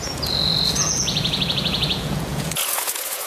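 A small bird chirping high: a couple of short notes about half a second in, then a quick trill of about ten notes, over a steady low outdoor rumble.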